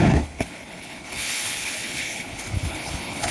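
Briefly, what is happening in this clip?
Vacuum cleaner running with a steady rushing hiss, broken by about fifteen loud, short bursts at irregular intervals as the nozzle sucks up scraps of popped rubber balloons.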